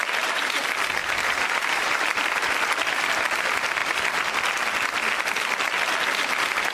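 A large studio audience and panel of judges applauding, a steady dense clapping.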